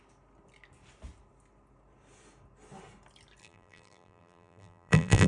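Water dripping and trickling from a metal mesh strainer of rinsed grated potato into a bowl of starchy water, faint and scattered. About five seconds in comes a much louder wet splash and rustle lasting under a second.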